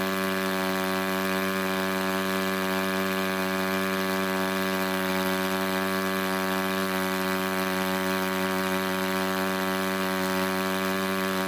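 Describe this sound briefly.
SSR 110 pit bike's single-cylinder four-stroke engine held at a steady, unchanging pitch under throttle while the rear tire spins on the asphalt in a stationary burnout.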